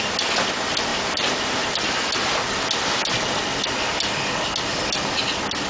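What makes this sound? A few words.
pendulum clock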